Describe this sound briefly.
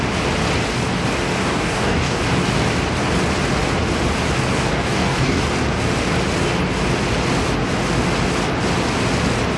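Steady city rain: an even hiss of falling rain with a low rumble underneath and scattered drops ticking through it.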